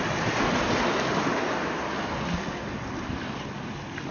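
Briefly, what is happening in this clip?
Wind buffeting the microphone over the wash of waves.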